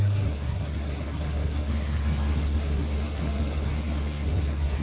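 A steady low engine rumble, even and unbroken.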